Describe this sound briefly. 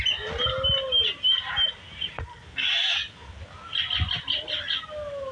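Birds calling.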